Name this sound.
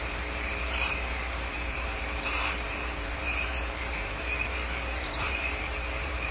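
barn owl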